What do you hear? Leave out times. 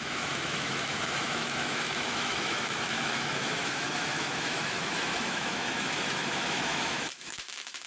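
Black Cat Kaboodle fountain firework burning: it crackles.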